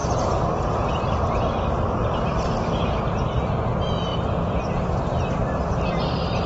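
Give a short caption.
Outdoor ambience: a steady low rumble with small birds chirping now and then, and two short, fast high trills.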